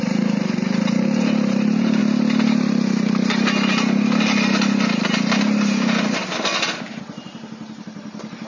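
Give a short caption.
Motorcycle engine running steadily under load while driving a rear-mounted rotary tiller through the soil, working a little tight because the soil is full of stones.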